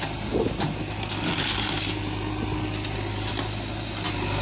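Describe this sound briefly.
JCB backhoe loader's diesel engine running steadily while its arm works through a storm-felled tree, with scattered sharp cracks and snaps of wood and branches.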